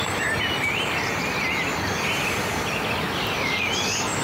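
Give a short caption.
Outdoor ambience of several birds chirping and singing over a faint steady hiss.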